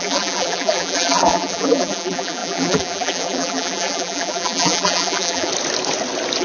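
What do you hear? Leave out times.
Shallow creek trickling steadily over stones, with scattered scrapes and clacks of a shovel digging paydirt from the stream gravel.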